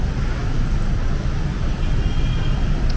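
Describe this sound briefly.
Steady city street traffic: a continuous low rumble of passing cars, buses and motor scooters, with faint voices of passers-by.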